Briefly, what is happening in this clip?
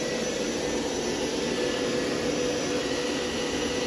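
Hoover PowerScrub XL carpet cleaner running steadily as it cleans the carpet: a constant rush of air with a steady hum and a higher whine.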